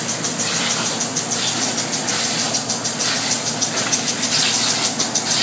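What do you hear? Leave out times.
Lawn sprinkler on a garden hose spraying water with a steady hiss, with many faint ticks through it.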